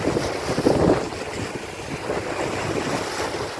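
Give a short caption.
Wind buffeting the microphone in uneven gusts, over waves washing onto a rocky shore.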